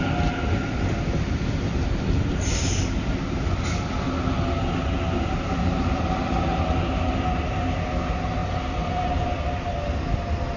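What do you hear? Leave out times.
A Waratah double-deck electric train runs through the station without stopping. It makes a steady rumble of wheels on rail and a motor whine.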